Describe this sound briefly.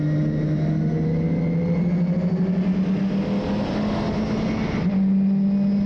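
Race car engine running hard at high revs, its pitch nearly steady.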